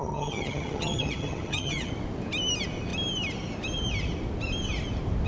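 A bird calling over and over, about eight short calls each dropping in pitch, over a steady low rumble.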